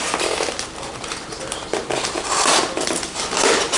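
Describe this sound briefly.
Cardboard box and white foam packing trays being handled and pulled apart.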